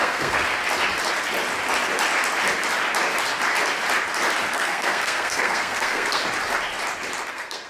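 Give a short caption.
Audience applauding.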